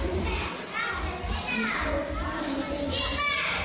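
Children's voices chattering in a classroom, several high-pitched kids talking, busiest about a second in and again near the end.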